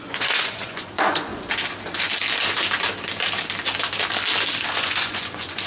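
Clear plastic bag crinkling and rustling as it is handled, in irregular crackles, with a sharper crackle about half a second in.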